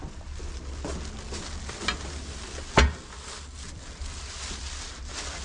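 Footsteps and handling knocks over a steady hiss and low rumble. A sharp knock about three seconds in is the loudest sound.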